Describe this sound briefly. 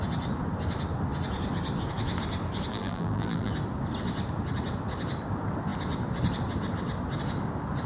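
Woodland ambience: a steady low rush with birds calling and chirping.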